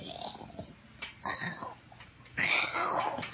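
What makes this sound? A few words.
laughter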